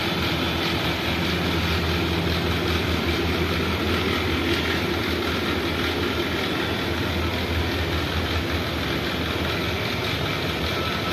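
Steady mechanical hum with an even rush of noise, unchanged in level throughout.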